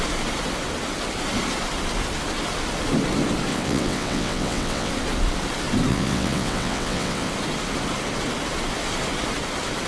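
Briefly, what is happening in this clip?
Steady rain falling, with about four low rumbles of thunder rolling through it.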